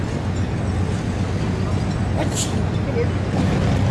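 Outdoor city ambience: a steady low rumble of engine traffic with faint voices, a short hiss a little past halfway, and the rumble swelling louder near the end.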